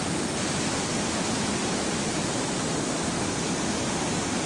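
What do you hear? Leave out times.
Waterfall, white water pouring down over rocks in a steady, loud rush of noise.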